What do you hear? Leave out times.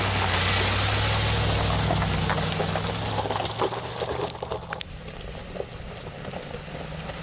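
Mercedes-AMG G63's 4.0-litre biturbo V8 revving and pulling hard off-road, with tyres working over loose gravel and dirt.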